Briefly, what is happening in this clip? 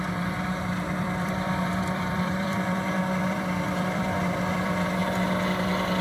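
John Deere 8400i self-propelled forage harvester at work picking up and chopping grass: a steady engine-and-chopper drone with a strong low hum, growing louder as the machine comes closer, together with the tractor running alongside.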